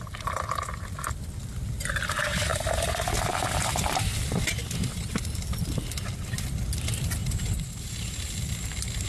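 Hot water poured from a kettle into a metal mug holding a tea bag, the pitch of the pour rising as the mug fills. A sharp knock comes about four and a half seconds in, followed by light clicks of metal cups being handled.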